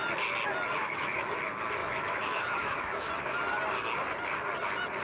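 A large flock of greater flamingos calling all at once: a steady, dense chatter of many overlapping short calls with no pause.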